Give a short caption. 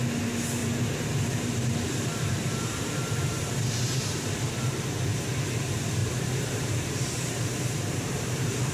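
MISSILECNC M5S CNC router with an oscillating knife cutting printed board: a steady low machine hum with an even hiss over it.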